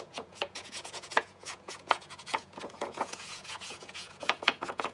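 Ink pad or ink applicator rubbed and dabbed along the edges of paper and card, giving irregular scratchy taps and rubbing strokes.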